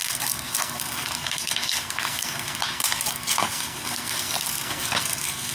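Shrink wrap being picked at and torn off a sealed plastic DVD case: a run of irregular crinkles and clicks, with sharper clicks about three and a half seconds in and again about five seconds in.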